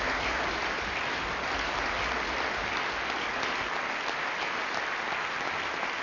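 Audience applauding steadily, a dense patter of many hands clapping, easing off slightly near the end.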